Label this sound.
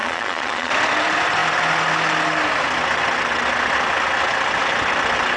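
truck engine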